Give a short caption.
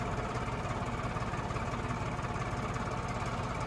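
Farmtrac 60 4x4 tractor's three-cylinder diesel engine running steadily under load while pulling a plough through dry soil.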